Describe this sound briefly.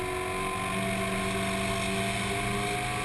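Drift car's engine, heard from a camera on the bonnet, revving hard and dropping back again and again as the car slides through the corners, with tyres squealing and skidding.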